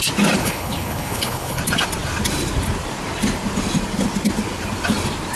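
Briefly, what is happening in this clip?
Irregular small clicks and taps of needle-nose pliers and fingers working inside a plastic battery housing.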